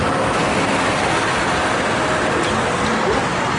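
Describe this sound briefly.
Outdoor crowd and traffic ambience: distant voices over a steady rumble of noise.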